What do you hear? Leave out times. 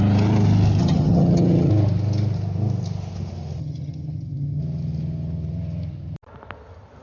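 Rally car engines revving hard on a gravel stage, pitch rising and falling with the gear changes.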